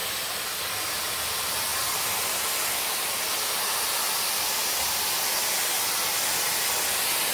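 Webeauty 5-in-1 hair styler switched on, its high-speed motor blowing air through the auto-wrap curling barrel as a lock of hair is wound into a curl: a steady rushing hiss that holds level.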